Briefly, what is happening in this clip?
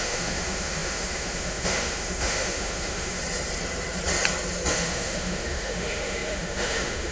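Small steam tank locomotive, an A1X Terrier, standing at the platform with steam hissing steadily, with scattered light clicks and knocks.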